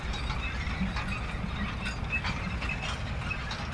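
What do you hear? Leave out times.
Manure spreader running: a steady low rumble under irregular mechanical clanking and rattling.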